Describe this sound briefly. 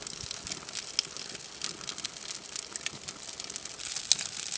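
Plastic housing of a rotary dial telephone burning in open flames, a dense run of small crackles and pops over a steady hiss as it melts.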